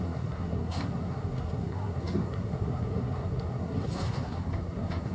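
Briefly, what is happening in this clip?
Boat's diesel engine idling at its mooring.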